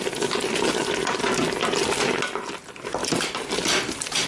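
Wooden spoon stirring chunks of beef, mushrooms and vegetables in wine and tomato paste in a stainless steel Instant Pot inner pot, with wet stirring noise and irregular clicks and scrapes of the spoon against the pot.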